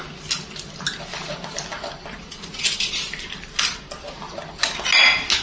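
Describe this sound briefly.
A monkey chewing and biting into fruit, with scattered light clicks and clinks of a knife and dish.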